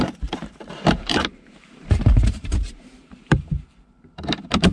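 Hand screwdriver driving a screw that fastens a plastic cup holder into a BMW E39's centre console: irregular scrapes and clicks of metal on the screw and plastic, with a sharp tick about three and a half seconds in.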